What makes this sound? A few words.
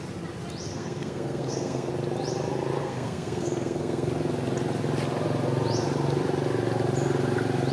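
engine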